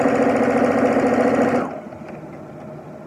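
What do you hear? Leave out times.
Electric sewing machine stitching a seam steadily at speed.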